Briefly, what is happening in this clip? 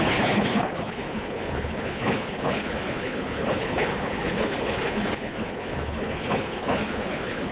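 Narrow-gauge steam locomotive "Plettenberg" working: a quick, steady beat of exhaust chuffs.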